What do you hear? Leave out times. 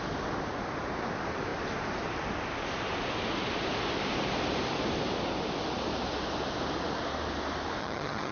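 Steady rushing outdoor noise, a continuous even hiss with no distinct calls or impacts.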